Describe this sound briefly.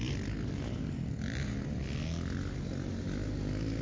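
Motocross dirt bikes racing past and over a jump, their engines revving up and down in pitch.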